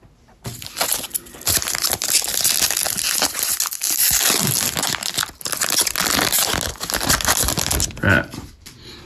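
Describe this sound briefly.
A trading card pack's wrapper being torn open and crinkled by hand.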